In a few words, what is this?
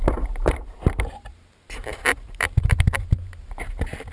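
handling noise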